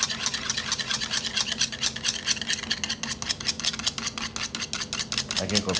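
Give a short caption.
Wire whisk beating egg yolk in a small bowl, its wires scraping and clicking against the bowl in rapid, even strokes. The yolk is being whisked until foamy, the first stage of a hand-whisked emulsified dressing before the oil goes in.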